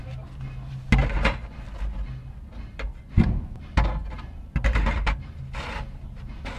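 Thin brass sheet being handled on a wooden workbench: a few short knocks and rustles as the sheet flexes and is set down and pressed flat against the wood.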